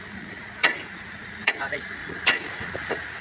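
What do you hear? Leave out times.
A truck engine running steadily.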